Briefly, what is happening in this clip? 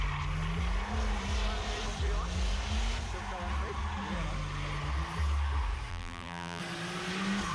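A car drifting.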